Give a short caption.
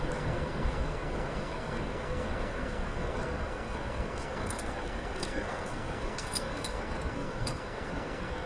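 Busy city street ambience: an indistinct murmur of passers-by talking, footsteps and scattered sharp clicks, over a steady low rumble of traffic.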